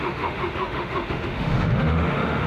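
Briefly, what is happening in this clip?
Toyota Crown V6 cold-cranking at −34 °C after standing over a day.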